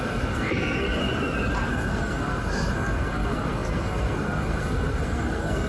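Hushed ambience of a full football stadium crowd holding a minute's silence: a low, steady murmur of the stands with no chanting. About half a second in there is a soft knock and a brief faint rising tone.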